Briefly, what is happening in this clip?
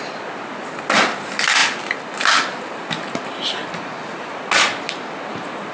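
A small axe chopping a dry, gnarled log for firewood: sharp single blows at irregular intervals, sometimes two or three close together.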